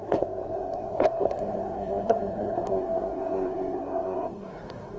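A steady mechanical hum that starts suddenly, with three sharp clicks over it in the first two and a half seconds; it drops to a lower level near the end.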